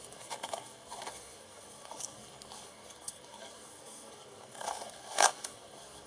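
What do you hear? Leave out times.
Masking tape being pulled off the roll and torn while it is pressed around a motorcycle mirror housing: irregular short rips, rustles and handling clicks.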